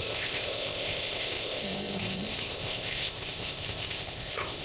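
Chopped tomatoes sizzling in hot oil in an aluminium pot over a wood fire, a steady hiss with scattered small pops and crackles.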